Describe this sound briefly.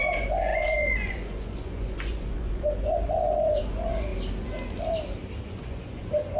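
Caged spotted doves cooing against each other in a cooing contest, their low repeated coos following one another almost without a break.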